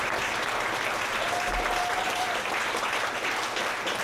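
Audience applauding steadily, a dense patter of many hands clapping, with a brief steady tone standing out above it near the middle.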